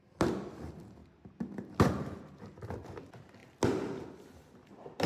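A large cardboard box being handled and opened: four sharp thumps about one and a half to two seconds apart, each dying away quickly, with quieter rustling in between.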